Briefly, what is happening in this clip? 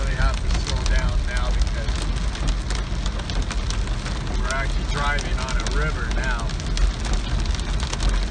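Vehicle cabin noise while driving in heavy rain: a steady low rumble of engine and tyres on the wet road, with rain hitting the roof and windshield. Faint voices are mixed in underneath.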